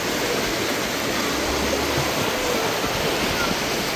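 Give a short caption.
A river rushing steadily over rocks: an even, unbroken wash of water noise.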